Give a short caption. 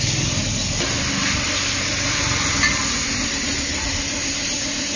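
Gravity-feed compressed-air spray gun spraying wood finish, a steady hiss of air and atomised finish.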